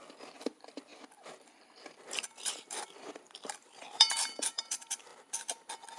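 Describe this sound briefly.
Soft ice being crunched and chewed close to the microphone, with a plastic spoon scraping and knocking against a stainless steel bowl that rings briefly a few times.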